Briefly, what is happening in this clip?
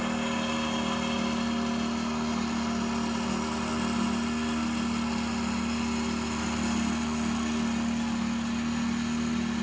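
Small petrol engine of a walk-behind double-drum roller running steadily as the roller compacts bare soil.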